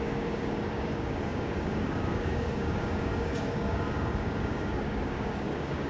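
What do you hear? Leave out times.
Steady jet-engine noise from an airliner at taxi idle.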